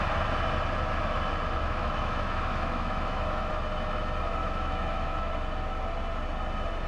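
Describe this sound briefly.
Single-drum road roller's diesel engine running at a steady pitch, a continuous tonal hum over a low rumble, as the machine rolls over the laterite road base.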